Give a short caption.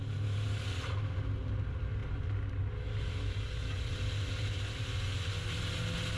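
Nissan 200SX turbocharged four-cylinder engine under load on track, heard from inside the cabin as a loud, steady low drone mixed with road and wind noise. Its pitch rises and falls a little as the car speeds up and slows for corners.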